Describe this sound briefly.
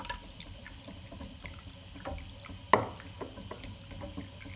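Thick hot chocolate bubbling and popping in a saucepan on the stove.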